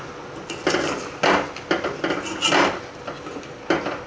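A white spatula scraping and knocking against the side of a stainless steel pot while stirring reduced milk, working the cream from the pot's sides back into the milk. There are a few separate scrapes, the loudest about one and two and a half seconds in.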